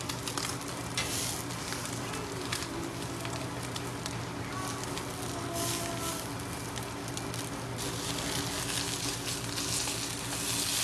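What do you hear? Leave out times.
Ribeye steak frying in beef tallow in a hot pan: a steady sizzle.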